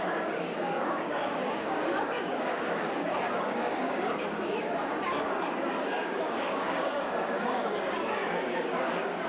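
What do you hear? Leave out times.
Crowd of people seated at tables, many talking at once: a steady din of overlapping conversation with no single voice standing out.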